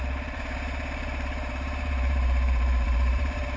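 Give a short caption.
Kawasaki KLR 650 single-cylinder dual-sport engine idling steadily while stopped.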